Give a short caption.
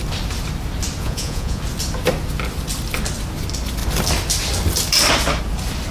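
Light clicks, taps and rustling of hands working electrical wiring and a plastic electrical box.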